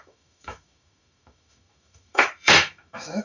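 A few short knocks and taps of items being handled on a kitchen counter. The sharpest knock comes about two and a half seconds in, among several quick taps.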